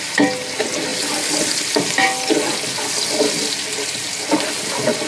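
Chopped red onions sizzling in hot oil and ghee, the start of frying them golden. A wooden spoon stirs them and knocks against the pan a few times.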